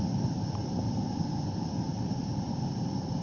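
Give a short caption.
Concrete spa's jets and aeration churning the water: a steady rushing noise, loud close over the water.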